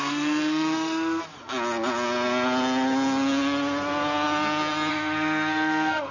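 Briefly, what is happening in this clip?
Racing Piaggio Ape three-wheeler's small engine revving hard under full load up a hill-climb course.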